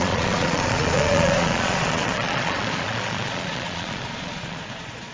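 Diesel engine of a Mercedes-Benz Unimog truck running as it drives slowly past. It grows louder about a second in, then fades as it moves off.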